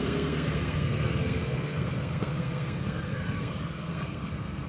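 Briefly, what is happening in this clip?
A vehicle engine running steadily with a low hum that slowly fades.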